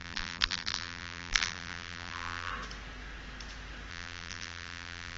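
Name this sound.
computer keyboard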